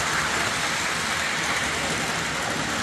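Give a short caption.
Lionel O-27 Alco diesel model train running on three-rail track.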